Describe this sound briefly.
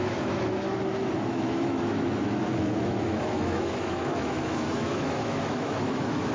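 A field of IMCA Modified dirt-track race cars with V8 engines: first running together in a low steady rumble at pace speed.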